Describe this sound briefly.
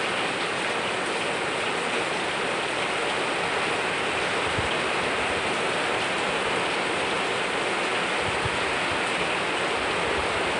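Loud, steady rain falling on garden foliage: an even, dense hiss of rain with no breaks.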